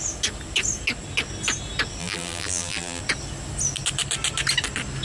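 Caged black francolin making short, sharp clicking notes, scattered singly at first and then in a quick run near the end, over a low steady hum.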